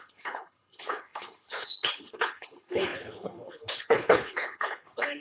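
Table tennis rally: a celluloid ball struck back and forth by bats and bouncing on the table, short sharp clicks about every half second, with a voice-like stretch about halfway through.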